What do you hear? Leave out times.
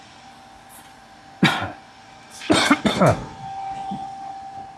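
MIG welder tack-welding a shortened steering column in place.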